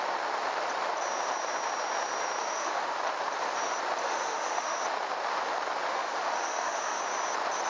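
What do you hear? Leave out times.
Steady rush of airflow over a wingtip-mounted camera on a Zenith CH 650 light aircraft in flight, with a thin steady high whine.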